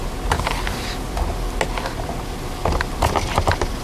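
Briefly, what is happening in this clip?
Handling noise around a wooden workbench.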